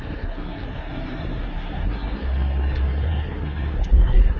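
City traffic heard from inside a car: a steady low rumble of vehicles that swells about two and a half seconds in and is loudest near the end.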